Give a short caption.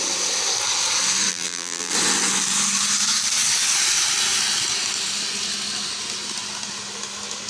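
N gauge model of a coupled pair of Meitetsu EL120 electric locomotives running on model track: a hissing whir of motor and wheels on the rails.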